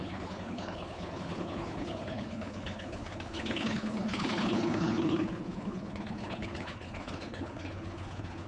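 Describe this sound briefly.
Vehicle engines running at low revs.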